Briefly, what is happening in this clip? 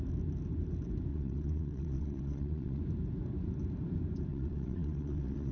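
Steady, loud low rumble of jet engines and airflow inside the cabin of a Boeing 757-200 descending on approach.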